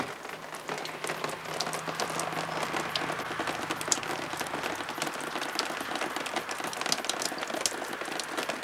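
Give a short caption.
Water leaking down from the balcony above, where frozen pipes gave way, pattering and splashing steadily onto surfaces and into a plastic tub.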